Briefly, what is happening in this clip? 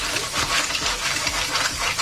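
Snails in their shells sizzling and crackling in a frying pan of hot lard with sobrasada and ham as they are sautéed, the pan shaken and tossed over the gas flame.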